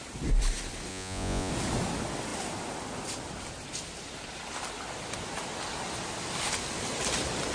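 Sea waves breaking and washing in over a cobble beach: a steady rushing of surf. A brief low thump about half a second in is the loudest moment.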